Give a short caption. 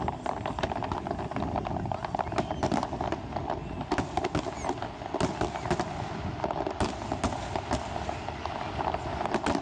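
Fireworks display going off: a dense, unbroken run of sharp cracks and bangs from many shells bursting in quick succession, over a continuous crackle.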